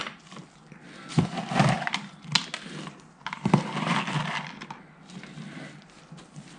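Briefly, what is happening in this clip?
Disposable plastic gloves crinkling and a plastic tub rustling as a hand scoops shredded cheese and sprinkles it, in about five separate bursts with small clicks.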